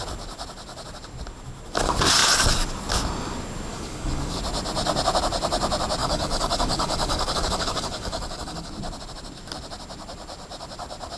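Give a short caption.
Blue coloured pencil shading back and forth on paper: a soft, scratchy rubbing in long stretches with short pauses between them.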